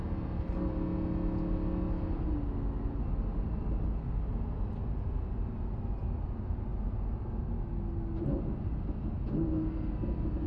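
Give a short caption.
Lamborghini Huracan LP610-4's V10 heard from inside the cabin while driving.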